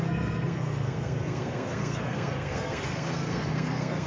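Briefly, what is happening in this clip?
Box truck's engine idling close by: a steady low drone over even road noise.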